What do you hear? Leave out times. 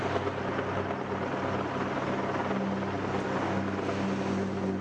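Steady, loud engine drone with several low pitches held level together.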